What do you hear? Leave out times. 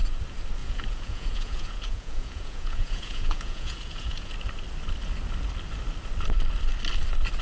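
Mountain bike ridden fast down a dirt forest singletrack: wind buffets the body-worn microphone in a loud, gusting rumble over the noise and rattle of the bike.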